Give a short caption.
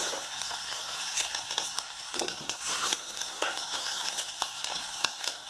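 Batter-coated cauliflower pieces hitting hot oil and deep-frying.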